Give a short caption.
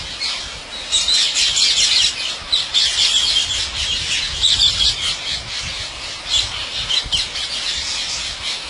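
A huge flock of rose-ringed parakeets screeching all at once.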